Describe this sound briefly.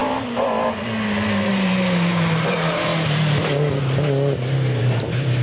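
BMW M3 (E30) hill-climb race car's engine revving hard, its pitch climbing through the gears and dropping back on lift-off again and again. The sound jumps abruptly a few times as shots from different roadside spots are cut together.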